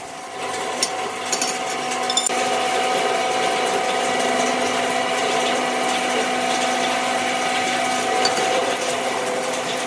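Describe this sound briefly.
Benchtop drill press running steadily with a constant motor hum while its bit drills holes through square metal tubing.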